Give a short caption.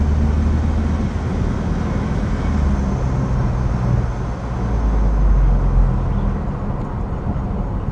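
Car engine and road noise heard inside the cabin while driving: a steady low rumble that swells louder a few times as the engine note shifts.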